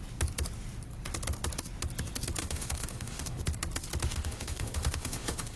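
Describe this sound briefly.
Typing on a Chromebook laptop keyboard: quick, uneven runs of key clicks with short pauses between words.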